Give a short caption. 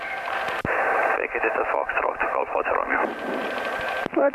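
Aircraft headset radio/intercom channel: a steady narrow-band hiss with a thin constant whine.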